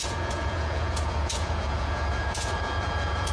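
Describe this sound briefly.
Diesel freight locomotives passing close at low speed: a deep, steady engine rumble with irregular sharp clicks from the wheels and rails.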